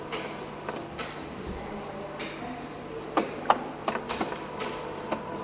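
A motorised sculpture of hinged wooden panels working, giving off irregular clicks and knocks from its moving arms and joints over a steady low hum. The sharpest knocks come about three seconds in.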